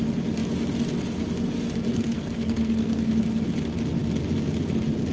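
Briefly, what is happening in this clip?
Steady cabin noise of a Toyota Rush driving on a wet road: engine hum and tyre noise. A low drone swells and fades a few times.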